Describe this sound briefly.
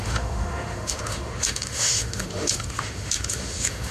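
A person eating boiled snails close to the microphone: chewing and biting, with many short sharp clicks scattered throughout.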